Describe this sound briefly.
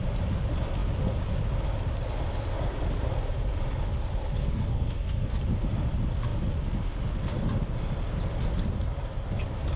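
Steady low rumble of wind buffeting a bike-mounted action camera's microphone while cycling, mixed with rolling tyre and road noise.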